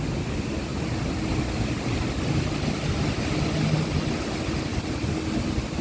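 Steady low rumble of engine noise with a faint humming tone.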